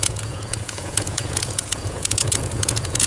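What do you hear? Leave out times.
Wood campfire crackling, with frequent sharp pops and snaps over a low, steady rumble. Birds call faintly in the background.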